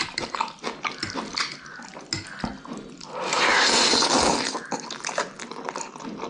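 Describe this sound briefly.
Close-up mouth sounds of a man eating thukpa noodle soup: wet chewing and smacking clicks throughout.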